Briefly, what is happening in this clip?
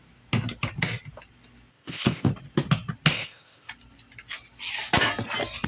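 Irregular rustling, knocks and clinks of camping gear being handled and packed into a bag.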